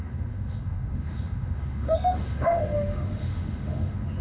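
An animal's soft calls: two short pitched calls about half a second apart, the second held and slowly falling in pitch, then a fainter one near the end, over a steady low rumble.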